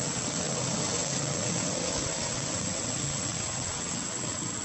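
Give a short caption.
Steady outdoor background noise.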